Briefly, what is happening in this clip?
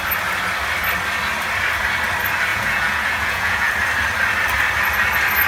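OO gauge model trains running on the track: a steady whirr of small electric motors and metal wheels on rail.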